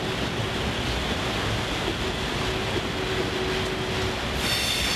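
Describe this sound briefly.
Freight train of tank cars and autorack cars rolling past close by: a steady rumble and clatter of steel wheels on rail.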